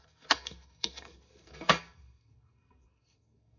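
Sharp clicks and scrapes as a small Buck 381 slip-joint trapper pocketknife is pulled from its tin's insert and its two blades are opened, three in all within about two seconds, the last the loudest.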